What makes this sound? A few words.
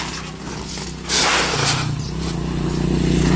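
fertilizer granules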